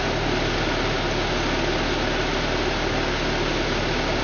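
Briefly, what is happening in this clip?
Steady drone of a parked fire engine's idling diesel engine and cab ventilation, heard from inside the cab.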